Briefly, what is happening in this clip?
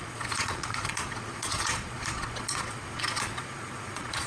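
Screwdriver and screws clicking against the metal blade bracket and motor hub of a Hampton Bay Middleton ceiling fan as a blade is screwed on.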